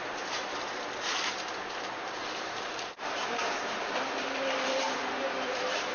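Kitchen handling noises: a plastic bag rustling and items being moved about on the counter. The sound breaks off abruptly about three seconds in, then the handling goes on.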